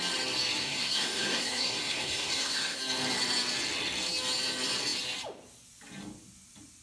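Air-powered die grinder grinding a small steel part: a steady high whine with the rasp of the bit on the metal. About five seconds in, it shuts off and winds down quickly, leaving only faint clicks.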